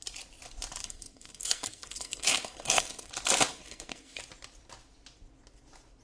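A Donruss football card pack's wrapper being crinkled and torn open by hand. It crackles in quick irregular bursts, loudest about two and a half seconds in, then turns to quieter rustling as the wrapper is pulled off the cards.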